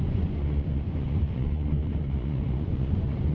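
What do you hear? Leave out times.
Steady wind buffeting the microphone, over the rush of shallow river water and small waves along a stony seashore.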